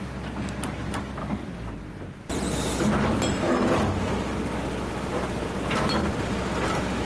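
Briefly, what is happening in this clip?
Kobelco hydraulic excavator at work, its diesel engine a steady drone, with repeated scraping and grinding as the steel bucket pushes against large boulders and rock.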